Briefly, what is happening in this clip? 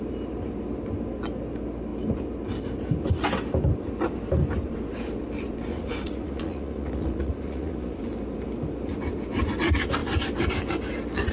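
Chef's knife scraping and knocking on a plastic cutting board while trimming raw fish fillets, in bursts of short scrapes with pauses between, over a faint steady hum.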